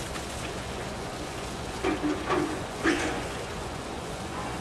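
Water gushing out of the open end of a self-cleaning water filter's housing and splashing onto the floor: the water left standing inside the 10-micron screen is draining out as the screen assembly is pulled loose. A few short, louder sounds come between about two and three seconds in.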